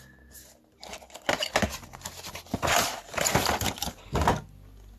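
Cardboard fan box and clear plastic packaging tray being handled and opened: a run of crinkling and crackling with sharp clicks and knocks, starting about one and a half seconds in and stopping near the end.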